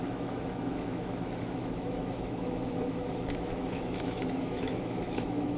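A steady low mechanical hum with a few steady pitched tones in it. A scattering of short, sharp clicks comes between about three and a half and five and a half seconds in.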